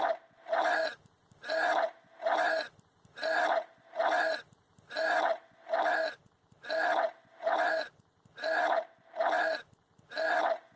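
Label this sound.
person retching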